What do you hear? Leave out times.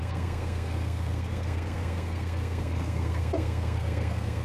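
Steady rain, heard from behind a rain-spattered window, over a low steady hum.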